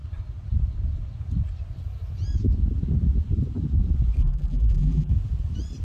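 Wind buffeting the microphone in uneven gusts, a rumble that swells from about a second in. A short, high arched call sounds twice, about two and a half seconds in and again near the end.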